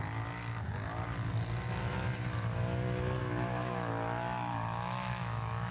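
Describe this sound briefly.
ATV engines running hard in deep mud, their pitch wavering up and down as the throttle is worked.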